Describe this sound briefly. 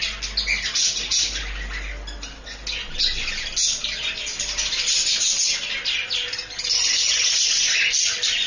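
Several budgerigars chattering.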